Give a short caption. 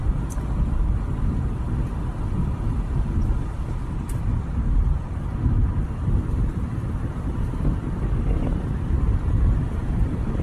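Low, steady rumble of road and wind noise from travelling along a road in a vehicle, picked up by a phone microphone.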